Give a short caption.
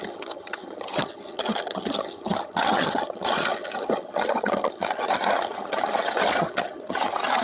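Irregular rustling, crackling and knocking as a gloved hand rummages through clothing, plastic packaging and cardboard boxes on a vehicle's back seat during a search.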